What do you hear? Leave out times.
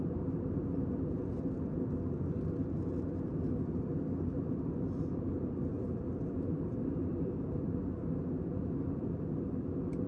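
Jet airliner cabin noise in flight: the steady, even rush of engines and airflow, heaviest in the low end, heard from a passenger seat.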